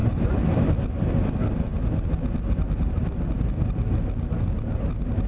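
Steady low rumble of an Airbus A380-800 heard inside the passenger cabin on approach: airflow over the fuselage mixed with its Engine Alliance GP7200 turbofans running at reduced descent power.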